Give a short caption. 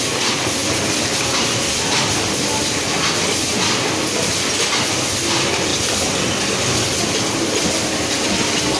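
Automatic tea-packing line machinery running, including a film overwrapping machine and box conveyors, making a steady, dense mechanical clatter.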